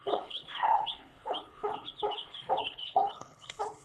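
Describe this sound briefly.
A flock of chickens clucking as they feed.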